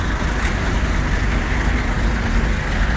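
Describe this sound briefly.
Street traffic in a jam: a steady low rumble of idling bus, minibus and car engines.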